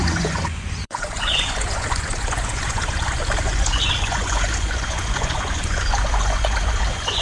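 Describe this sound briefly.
Sparrow satay skewers grilling over wood embers: a steady fine sizzle and crackle, with now and then a sharper pop.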